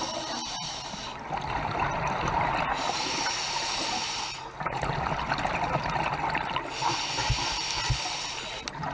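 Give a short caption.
Scuba diver's regulator breathing underwater.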